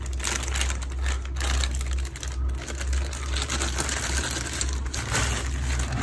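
Thin clear plastic bag crinkling and rustling as it is handled and pulled off a modem, in irregular crackles, over a steady low hum.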